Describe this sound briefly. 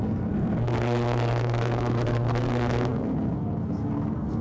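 Pursuing police car at highway speed, about 87 mph, heard from inside: steady engine, road and wind noise.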